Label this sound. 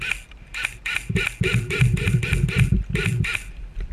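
airsoft gun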